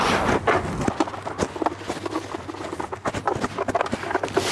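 Irregular clicks and knocks of a screwdriver and hard plastic parts against the plastic case of a Simpson & Partners Home 7kW Plus EV charger as its front parts are fitted back on, with a few louder knocks among them.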